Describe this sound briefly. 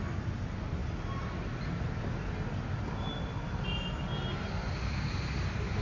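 Steady outdoor background noise with a low rumble and faint distant voices.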